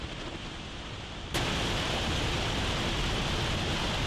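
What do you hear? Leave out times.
Wind blasting the microphone on the bow of a fast-running aluminum bass boat, over the steady drone of its outboard motor, with a few sharp knocks.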